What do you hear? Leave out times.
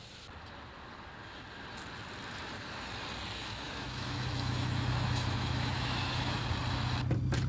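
Car engine running at the curb amid street traffic noise, the whole growing steadily louder.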